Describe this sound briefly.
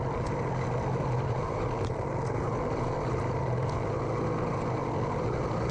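YD100 two-stroke bicycle engine kit running steadily on a motorized trail bike while under way, with scattered sharp ticks.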